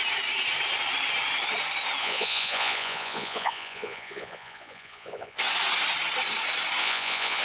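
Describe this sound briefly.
Small handheld electric circular saw cutting wooden planks.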